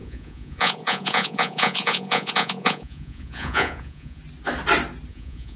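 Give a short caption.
Pepper being dispensed over raw shrimp.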